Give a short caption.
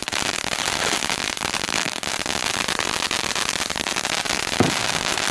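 "Laser Lights" cone fountain firework spraying sparks with a dense crackle.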